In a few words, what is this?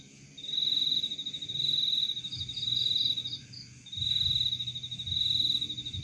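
cricket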